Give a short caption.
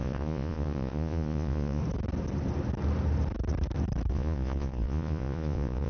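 A city bus in motion, heard from inside the cabin: a steady low engine and road rumble.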